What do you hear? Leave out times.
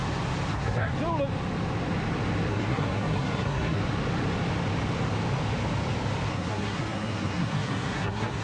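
1965 Mercury Montclair's 390 V8 running steadily soon after a cold start, its exhaust sounding rough through worn mufflers.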